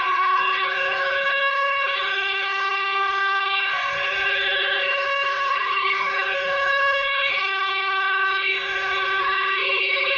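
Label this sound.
siren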